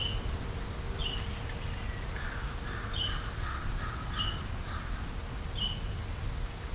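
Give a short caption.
Wild birds calling.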